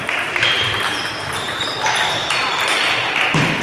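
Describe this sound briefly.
Table tennis balls clicking off bats and tables at several matches at once, an irregular, overlapping patter of sharp ticks that echoes in a large hall. Voices and chatter run underneath.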